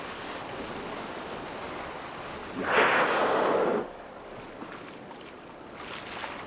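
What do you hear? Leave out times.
Open sea with wind on the microphone and water splashing as North Atlantic right whales roll at the surface.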